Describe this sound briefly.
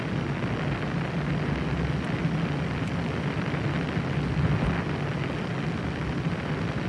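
Car cabin noise while driving: a steady low rumble of engine and tyres on the road.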